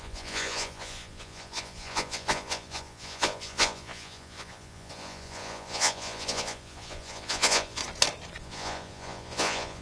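Irregular clicks, knocks and scraping from a sewer inspection camera being worked back and forth in a drain line, over a steady low hum.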